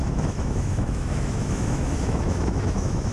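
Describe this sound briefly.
Cruiser motorcycle engine running steadily at road speed, buried under heavy wind noise on the microphone.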